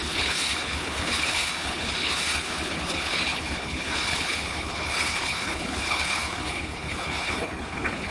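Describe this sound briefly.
Steam locomotive rolling along yard track, heard from its front end: a loud, steady rumble of the running gear and wheels with a steady high tone above it and a few light clicks.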